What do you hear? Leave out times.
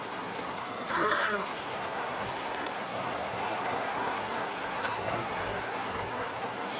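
Birds calling a handful of times, in short harsh calls, over a steady background rush.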